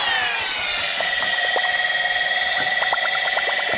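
Electric drill with a paddle mixer stirring a tin of antifoul paint. The motor's whine drops in pitch over the first second as it takes up the thick paint, then holds steady, with a few light ticks.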